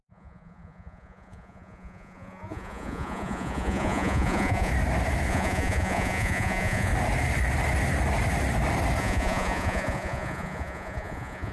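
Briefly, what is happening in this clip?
Trains passing a station platform in cut-together clips.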